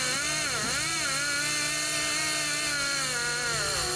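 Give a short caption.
Air-driven pilot-ladder reel motor running under load as the ladder is heaved up, its whine wavering up and down in pitch over a steady hiss. Its air pressure is too weak for it to haul the ladder alone.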